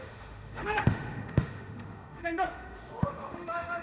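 A futsal ball being kicked on artificial turf: three sharp thuds, two about half a second apart near the first second and one more just past three seconds, with players shouting to each other.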